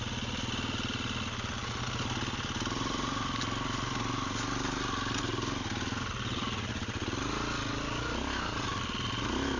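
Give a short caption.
Enduro dirt bike engine running under load, its revs rising and falling repeatedly through the whole stretch.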